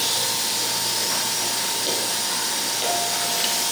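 Steady hiss of a dental surgical suction tip drawing air in the mouth, with a faint click of a metal instrument about two seconds in.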